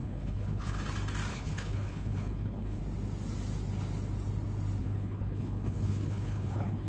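Steady low background hum and rumble with no distinct events, and a faint soft rustle about half a second in.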